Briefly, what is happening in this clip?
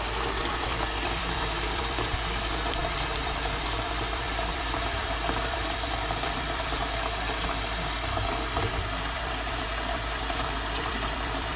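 Kitchen tap running a steady stream of water into a stainless steel pot of dried red kidney beans, filling it.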